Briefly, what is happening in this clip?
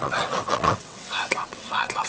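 Hushed, whispered speech from people sitting close together in a small room, in a few short stretches with brief pauses between.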